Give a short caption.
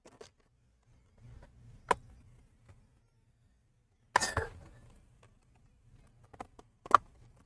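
Plastic retaining clips of a Lenovo IdeaPad Gaming 3 laptop's bottom cover clicking and snapping loose as the cover is pried off with pry tools.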